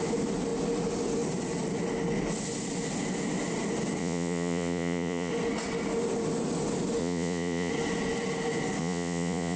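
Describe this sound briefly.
Six-car Tokyu Meguro Line electric train running into an underground platform and braking. A heavy rumble of wheels and motors carries steady whining tones.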